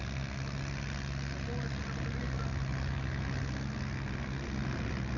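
International 523 tractor's diesel engine under full load, dragging a weight-transfer pulling sled, its engine note held steady.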